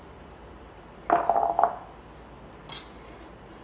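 Metal kitchen utensils clattering: a brief loud rattle with a short metallic ring a little over a second in, then a single light click about a second later.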